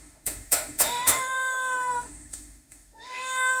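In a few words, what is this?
cat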